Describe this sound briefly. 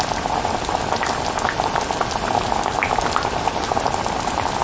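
Pot of chilli bubbling on the stove: a steady simmering hiss with many small pops scattered throughout.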